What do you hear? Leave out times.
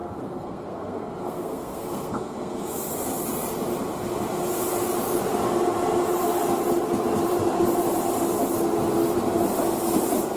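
Odakyu 30000 series EXE Romancecar express train passing through a station at speed without stopping.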